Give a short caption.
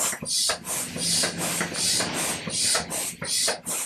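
Hand-operated vacuum pump drawing air out of a full body vacuum splint.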